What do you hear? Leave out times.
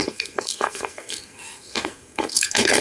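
Toys being handled: plastic and card pieces rubbed and knocked together in a run of short, irregular rustles and clicks.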